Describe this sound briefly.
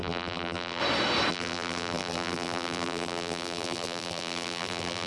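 Boeing 747's four jet engines on final approach, passing low overhead.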